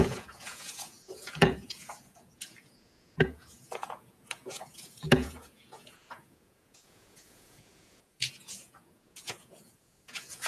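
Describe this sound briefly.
Handling noise on a conference table close to its microphones: several sharp knocks and bumps of hard objects.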